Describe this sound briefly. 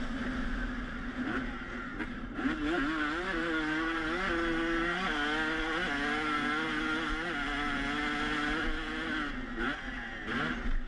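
Two-stroke dirt bike engine at speed, its pitch climbing and dropping again and again as the rider works the throttle and shifts through the gears.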